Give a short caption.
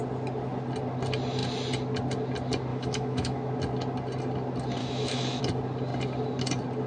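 Light metallic clicks and ticks, irregular and scattered, from a BKS key being turned in a BKS 8000 euro-profile cylinder, its cam rotating. A steady low hum runs underneath.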